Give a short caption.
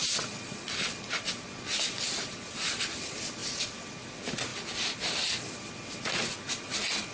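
Sheets of printer paper softly rustling and crinkling in short, irregular bits as a cat pats and paws at them.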